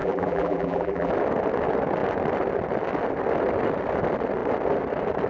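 Steady wind rush and road noise from a moving car, with wind blowing over the microphone.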